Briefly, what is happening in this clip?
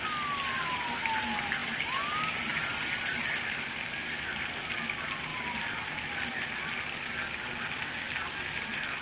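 Torrential hurricane rain pouring steadily. Over it runs an emergency vehicle's wailing siren.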